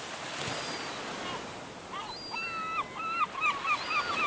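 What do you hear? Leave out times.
Sea water washing and foaming over rocks, with a steady surf hiss.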